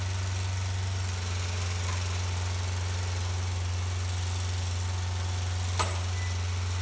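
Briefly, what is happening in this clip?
Diesel engine of a container side lifter running steadily while its hydraulic lifting arms lower a loaded container to the ground.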